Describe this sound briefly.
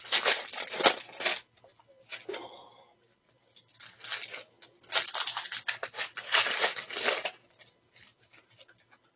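Foil trading-card pack wrappers being torn open and crinkled by hand, in several separate bursts of ripping.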